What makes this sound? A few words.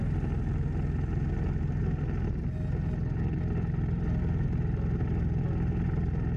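tractor engine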